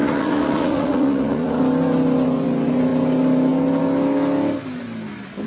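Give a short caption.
1966 AC Cobra's V8 revving hard as the car pulls away and slides, the note rising and falling in several surges.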